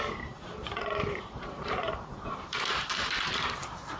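Fallow deer buck groaning, the rutting call, in several short bursts; the loudest comes about three seconds in.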